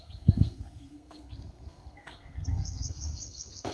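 A small bird calling in rapid runs of short high chirps, about five a second. One run fades out in the first half-second, and a higher-pitched run starts about two and a half seconds in. Low muffled thumps on the microphone come and go underneath.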